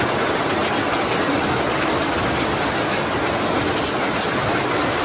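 Rain falling steadily: a loud, even hiss.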